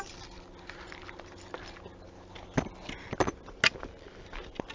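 A car's short lock chirp right at the start, as the car is locked with its key fob. Then a few sharp clicks and knocks, about two a second, from keys and handling, over a steady low hum.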